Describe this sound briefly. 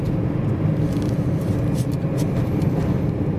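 Steady in-cabin rumble of a car driving, with engine and tyres running on a snow-packed road. A few faint ticks are heard along the way.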